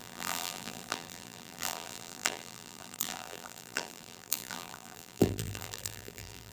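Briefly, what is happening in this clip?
A flat metal spatula stirring and scraping soya chunks through wet masala in a metal kadhai, with irregular clinks of metal on metal against a low sizzle.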